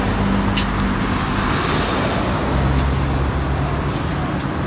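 Roadside traffic ambience: a steady low engine hum over road noise.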